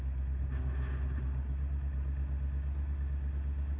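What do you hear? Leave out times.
GAZ dump truck's engine running at raised revs to drive the tipper hoist as the bed lifts and the grain load slides out.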